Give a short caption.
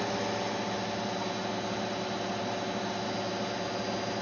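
Maytag Neptune front-load washer's new drive motor spinning the drum through its belt at speed during the service test cycle: a steady machine whine made of several held tones.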